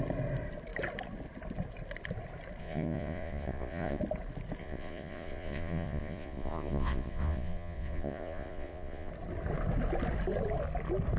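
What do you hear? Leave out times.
Underwater water noise picked up through a GoPro's waterproof housing: irregular gurgling and sloshing, with a few sharp knocks.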